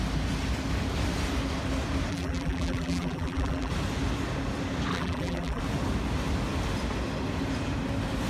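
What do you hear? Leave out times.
CSX diesel freight locomotive sounding its multi-chime air horn in three blasts for a road grade crossing.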